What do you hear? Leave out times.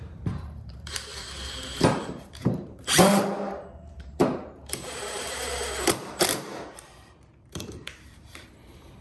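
Makita 18V cordless impact driver with a Phillips No. 2 bit hammering a Phillips-square-drive screw into a wood block, in several short bursts with pauses between.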